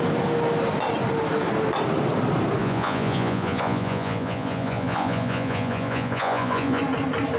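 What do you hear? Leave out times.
A hollow concrete block being smashed apart with hard blows from a hand tool.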